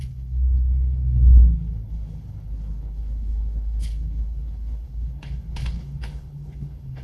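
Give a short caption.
Scattered clicks and taps of plastic parts and a screwdriver as a Dart Zone Pro MK4 foam-dart blaster is taken apart.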